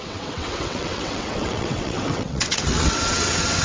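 Sea water washing and wind buffeting the microphone, with a louder, brighter hiss of rushing or splashing water setting in about two and a half seconds in.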